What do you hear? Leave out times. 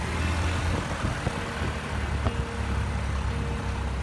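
Light aircraft's piston engine running steadily at low taxi power, heard from inside the cabin as a deep, even drone.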